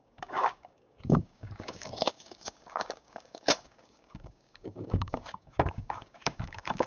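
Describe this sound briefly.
Foil wrappers of Panini Contenders Draft Picks football card packs being crinkled and torn open, along with a cardboard card box being handled.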